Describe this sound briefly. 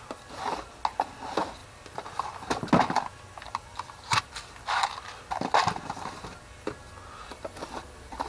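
Small metal hardware being handled by hand: scattered clinks, clicks and short scrapes of washers and bolts.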